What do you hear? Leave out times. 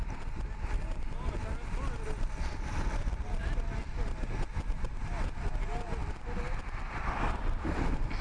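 Wind buffeting a bicycle-mounted camera's microphone at riding speed, a steady low rumble with tyre and road noise beneath it.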